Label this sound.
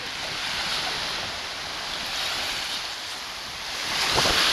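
sea waves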